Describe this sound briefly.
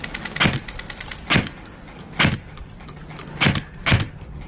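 G&G Combat Machine airsoft electric gun firing a long string of single shots at a steady pace.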